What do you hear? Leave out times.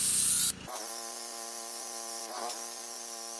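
Gas pressure washer running: its small engine drones steadily under the hiss of the high-pressure jet from the wand, showing the rebuilt pump is delivering pressure again.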